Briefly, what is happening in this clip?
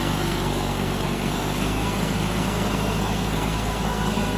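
Ford New Holland farm tractor's diesel engine running steadily under load, pulling a tractor-mounted super seeder.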